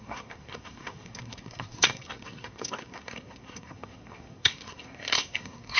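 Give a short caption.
Close-miked crunching bites and wet chewing of a pickled green pepper.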